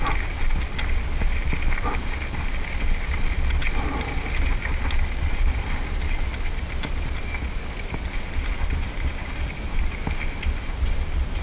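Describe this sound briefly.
Mountain bike riding down a rocky gravel singletrack, heard from a helmet camera: a steady rumble of wind on the microphone with tyre noise, and frequent sharp clicks and rattles as the bike runs over stones.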